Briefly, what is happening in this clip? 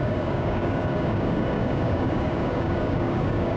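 Sugar beet processing machinery running steadily, with belt conveyors carrying sliced beet.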